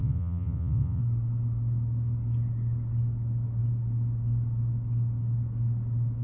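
A steady low hum with a rumble beneath it, unchanging throughout.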